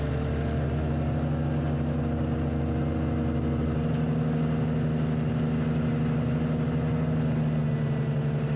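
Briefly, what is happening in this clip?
Turbine engine of an unlimited racing hydroplane running hard, heard from on board: a loud, steady drone with a thin high whine above it and a rushing noise underneath, its pitch wavering only slightly.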